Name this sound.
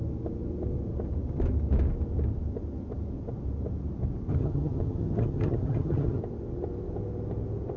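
car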